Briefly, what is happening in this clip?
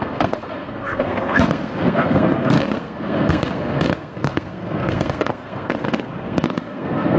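Fireworks display.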